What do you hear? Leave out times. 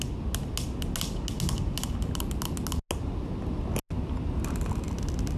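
Long acrylic fingernails tapping and clicking on an iPhone's frame and side buttons while the phone is handled.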